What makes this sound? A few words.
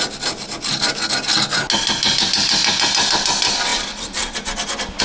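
screwdriver scraping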